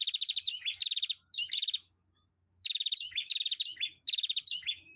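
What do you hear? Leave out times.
Female prinia (prenjak betina) giving its long 'tir' call: runs of short notes in rapid trills, repeated over and over.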